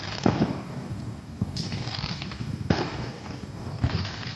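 Fireworks going off around the neighbourhood: about five sharp bangs at irregular intervals, each trailing off in a short echoing tail.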